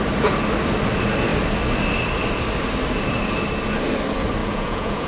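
Steady rumble and rattle of a local train carriage heard from inside, with a faint high whine for a couple of seconds in the middle.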